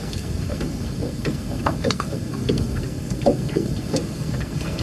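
Water lapping and splashing lightly against the hull of a small fishing boat, in small irregular splashes over a low steady rumble.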